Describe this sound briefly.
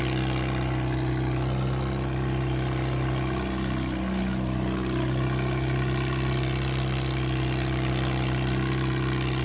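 Farmall tractor's four-cylinder engine pulling a weight-transfer sled.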